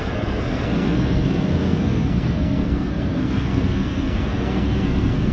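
Steady low rumble of outdoor street noise, with wind buffeting the microphone of a handheld camera carried along a city street.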